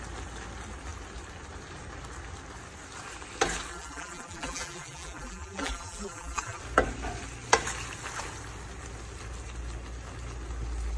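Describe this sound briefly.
Creamy sauce sizzling in a frying pan as fettuccine is tossed through it with a wooden spoon, with a handful of sharp knocks of the spoon against the pan.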